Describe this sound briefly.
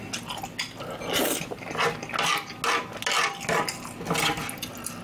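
Close-miked eating of chewy spicy jjolmyeon noodles.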